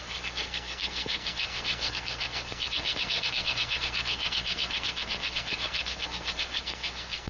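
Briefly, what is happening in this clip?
A chorus of rapid, pulsing animal calls.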